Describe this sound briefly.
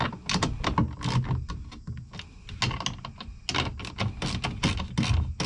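Hand ratchet wrench clicking in quick, irregular runs while tightening the bolts of a replacement RV waste-tank slide valve.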